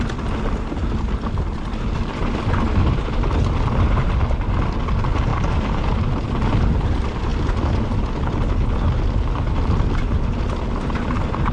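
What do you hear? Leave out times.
A mountain bike descending a dirt trail: tyres rumbling over the ground, the bike rattling over bumps, and wind rushing over the microphone, with a few sharper knocks along the way.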